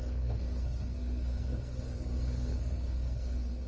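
A boat's engine running steadily under way, a constant low drone with a steady hum, mixed with the rush of water and wind.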